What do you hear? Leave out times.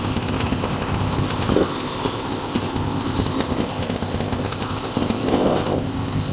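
KTM enduro dirt bike engine running at low trail speed, its pitch rising and falling with the throttle, over a steady rush of wind and rattle from the rough dirt track, with a few sharp knocks.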